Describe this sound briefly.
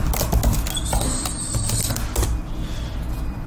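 Typing on a computer keyboard.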